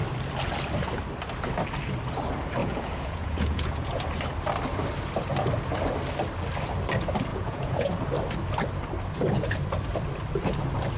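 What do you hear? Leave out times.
Water lapping against a small skiff's hull beside bridge pilings, with wind buffeting the microphone and scattered small clicks and knocks from handling the tackle.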